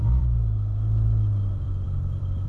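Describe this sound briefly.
Volkswagen Polo 1.6 engine idling steadily, heard from inside the cabin while the car stands still.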